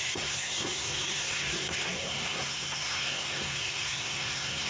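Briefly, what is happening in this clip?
Mixed vegetables (broccoli, potato, peas, tomato) sizzling gently in oil in a non-stick wok on low flame while a spatula stirs them. A steady frying hiss runs under irregular scrapes and knocks of the spatula against the pan.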